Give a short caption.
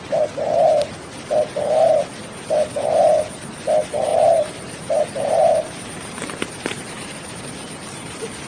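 Spotted dove cooing.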